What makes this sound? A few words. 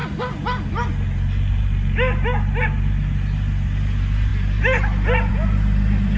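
dog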